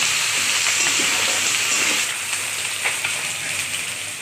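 Onion and potato pieces sizzling in hot oil in a steel wok, stirred with a spatula that clicks and scrapes against the pan. The sizzle eases off a little about two and a half seconds in.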